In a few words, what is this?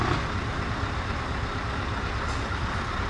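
truck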